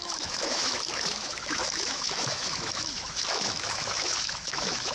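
River water lapping and splashing around inflatable river tubes, with a few short knocks and splashes against the camera.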